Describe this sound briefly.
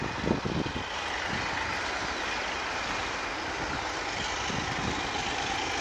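ALCo RSD16 diesel-electric locomotive approaching with a loaded train, the running of its 16-cylinder ALCo 251 diesel engine growing steadily louder as it nears.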